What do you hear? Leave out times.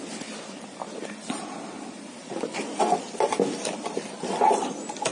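Irregular clicks, crunches and scrapes as a pet turtle's shell is handled against a hand and cloth.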